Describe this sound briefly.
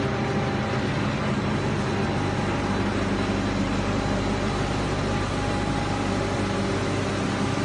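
Paper slitting and rewinding machine running at speed, about 290 metres a minute, slitting a wide roll of drinking-straw paper into narrow rolls. A loud, steady mechanical drone with several steady humming tones.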